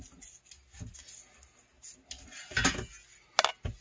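Light handling noises of window-frame work: faint scraping of a fuzzy weather strip being slid into the vinyl frame's groove with pliers, then a few sharp clicks and knocks as the aluminium screen frame is handled, the loudest about three seconds in.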